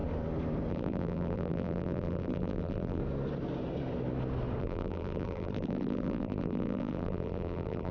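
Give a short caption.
Enduro dirt bike engine ridden hard, its pitch rising and falling as the throttle is opened and closed through the gears.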